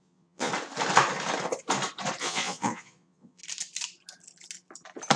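Rustling, scraping handling noise close to the microphone: a dense stretch of it, then shorter scattered bursts.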